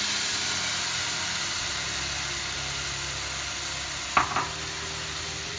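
Tomato and green-chilli purée sizzling as it fries in hot ghee in a kadai, stirred with a wooden spatula; the sizzle slowly fades. One sharp knock about four and a half seconds in.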